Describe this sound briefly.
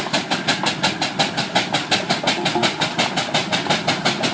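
Burrell steam traction engine working hard under load as it pushes a road roller, its chimney exhaust beating in a quick, even chuff that grows steadily louder as it approaches.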